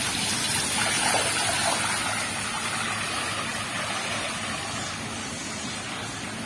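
Rain falling steadily, with water running.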